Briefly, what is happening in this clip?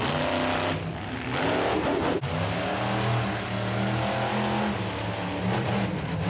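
Monster truck engine running and being revved, its pitch rising and falling.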